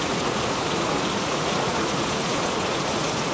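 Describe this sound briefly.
Steady rainfall: an even wash of many raindrops that holds at one level, with no thunderclaps.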